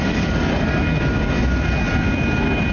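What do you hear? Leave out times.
A freight train of intermodal well cars rolling steadily past a grade crossing, its wheels giving a continuous rumble and clatter on the rails. Several steady high-pitched tones ring above the rumble, and some of them drop out part way through.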